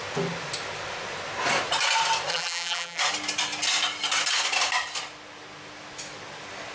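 Metal spoon and cookware clinking and clattering for about three seconds around the middle, with a few single light clinks before and after, over a steady low hiss.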